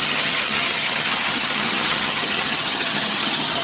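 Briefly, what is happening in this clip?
Motor-driven rotary drum sieve (trommel) running steadily, its turning drum tumbling vermicompost as it sifts it, with a steady mechanical hum and the rush of compost in the drum.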